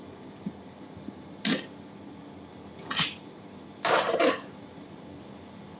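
Knife scraping avocado flesh out of its skin over a plate: four short scrapes, the last two close together a little past the middle.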